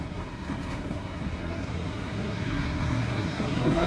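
A motor running steadily with a low hum, with people's voices faintly behind it and getting louder near the end.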